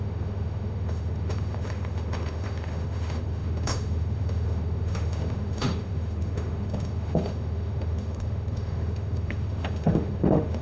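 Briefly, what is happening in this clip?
A few light clinks and taps of a metal spoon and a spatula against a glass mixing bowl as cornflour is folded into stiff meringue.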